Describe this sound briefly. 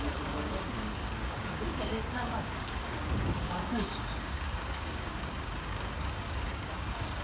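Steady outdoor traffic noise.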